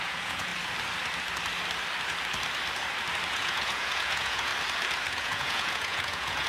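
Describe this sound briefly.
HO scale model freight train rolling along the track: a steady rushing hiss of metal wheels on rail. It grows louder as the cars pass close.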